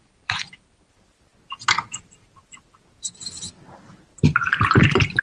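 Soft clicks and taps from a watercolor paint box and brush being handled as painting begins, with a brief watery swish. The loudest part is a cluster of clicks and clatter lasting about a second, near the end.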